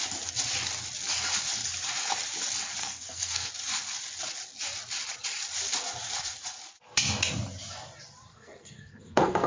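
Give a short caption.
Fish and vegetables sizzling in a frying pan.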